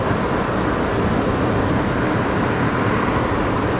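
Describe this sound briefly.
Boeing 737 jet airliner on final approach with gear down.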